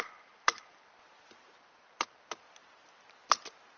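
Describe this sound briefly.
Wooden baton knocking on the spine of a Bark River Sahara knife, batoning it down to split a long stave of wood. Sharp knocks: one early.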